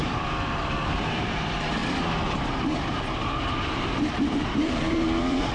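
2024 Husqvarna TE300's fuel-injected two-stroke single-cylinder engine running while ridden, its pitch rising and falling with the throttle, over a constant rushing noise.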